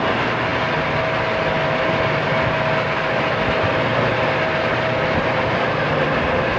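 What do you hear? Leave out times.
Diesel freight locomotives running steadily at track speed, heard from a car pacing the train.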